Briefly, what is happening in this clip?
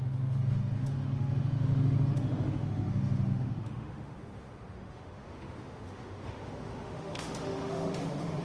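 2010 Camaro SS 6.2-litre V8 through a dual exhaust with the resonators deleted and Clone Super 10 mufflers fitted.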